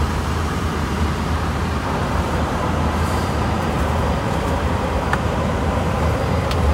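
Steady low hum and airflow hiss inside the cabin of an Airbus A330-300 on the ground before departure, with a couple of faint clicks.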